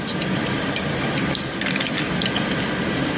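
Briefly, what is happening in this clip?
Cartridges being pressed one at a time into new handgun magazines with stiff springs, an irregular run of sharp metallic clicks and snicks over a steady background hiss.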